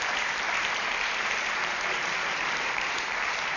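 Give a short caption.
Theatre audience applauding: a steady, dense wash of many people clapping.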